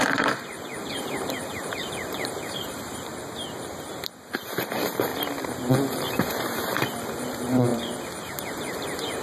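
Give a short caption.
Scattered sharp clicks and handling noise from a Taurus Tracker 990 .22 revolver being reloaded.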